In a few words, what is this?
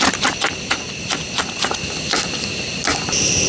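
knocking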